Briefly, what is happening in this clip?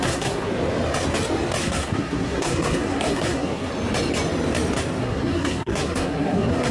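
HO-scale model train rolling along the track, heard from a camera riding on one of its cars: a steady rolling noise with frequent, irregular sharp clicks from the wheels on the rails.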